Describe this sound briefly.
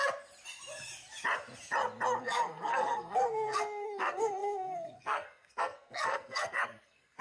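Several dogs barking in sharp, repeated barks, mixed with three drawn-out whining cries that slide down in pitch.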